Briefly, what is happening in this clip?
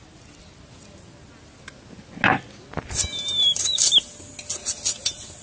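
Small shallots being sliced against an upright curved blade fixed to a wooden base (aruvamanai), giving light crisp snips, while birds chirp in short calls.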